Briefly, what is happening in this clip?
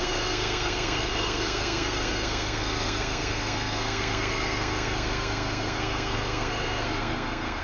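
Gasoline engine of a Woodland Mills portable bandsaw mill running at high speed.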